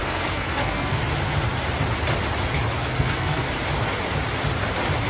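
A steady, even rushing hiss with no distinct events.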